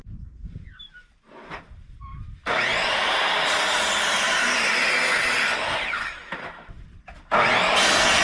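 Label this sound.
cordless drill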